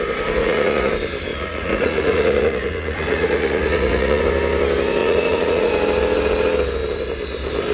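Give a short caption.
Remote-control model wheel loader's motors whining.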